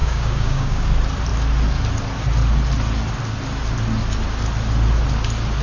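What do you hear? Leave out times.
Steady rain falling: a constant hiss with scattered drop ticks over a low rumble.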